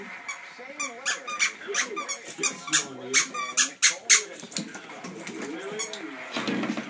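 Squeaker in a stuffed monkey dog toy squeaking in a rapid run of about a dozen sharp squeaks as a bulldog bites down on it, from about half a second in until about four and a half seconds in.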